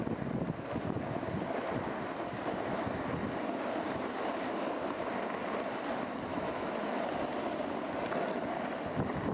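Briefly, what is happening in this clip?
Steady hiss and scrape of sliding fast over packed, groomed snow, mixed with wind rushing over the microphone.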